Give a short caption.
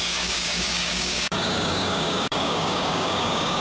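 Arc gouging on heavy steel plate: a loud, steady crackling hiss.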